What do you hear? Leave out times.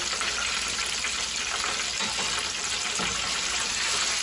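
Battered fish deep-frying in a pot of hot oil: a steady crackling sizzle. A few sharp clicks of the metal fork and spatula against the pot as the fish is turned.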